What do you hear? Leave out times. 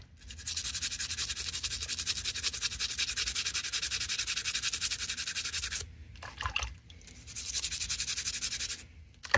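Toothbrush scrubbing the back springs of a Swiss Army knife in dish-soap water.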